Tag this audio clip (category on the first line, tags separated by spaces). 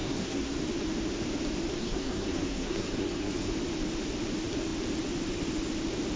Soundscapes > Nature
soundscape field-recording Dendrophone artistic-intervention modified-soundscape weather-data raspberry-pi nature natural-soundscape phenological-recording sound-installation alice-holt-forest data-to-sound